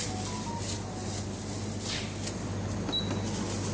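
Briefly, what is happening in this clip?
A steady low hum of machinery with about four short sharp clacks of syrup bottles being handled and set down on a steel counter.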